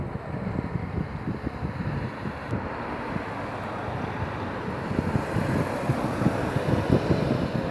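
Citroën 2CV's small air-cooled flat-twin engine running as the car pulls in at low speed, with wind buffeting the microphone; the low rumble grows louder near the end.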